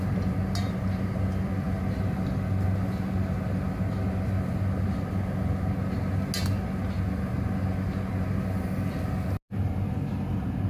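Steady low mechanical hum with two light clicks. The sound drops out for a moment about nine seconds in.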